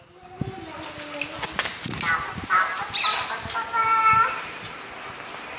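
Long-coated German shepherd puppy whining in several short high-pitched calls, with a longer steady whine a little past the middle.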